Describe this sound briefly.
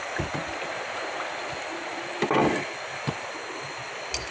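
Steady rushing of water around a boat.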